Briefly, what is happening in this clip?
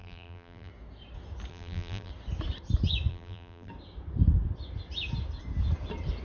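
Scattered light clicks and knocks from handling the bottle in the tub of water.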